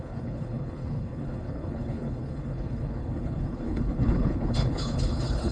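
Steady low rumble of a car's engine and tyres heard from inside the moving car. About five seconds in, a cluster of steady higher-pitched tones joins it.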